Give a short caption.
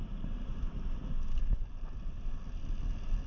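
Wind rushing over the microphone of a moving motorcycle, over the low rumble of its engine and tyres on the road. The sound is steady.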